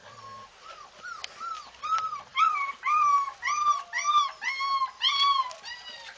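A dog whining in a run of short, high, rising-and-falling cries, about two or three a second, louder in the middle and trailing off near the end.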